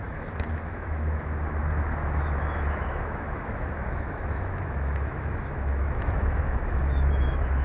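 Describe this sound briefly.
Wind rushing and buffeting over an outdoor nest-cam microphone.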